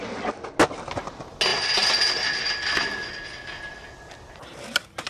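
Skateboard trucks grinding a metal handrail: a sharp clack about a second in, then a scraping, squealing grind lasting about two seconds that fades away, and a couple of sharp clacks near the end.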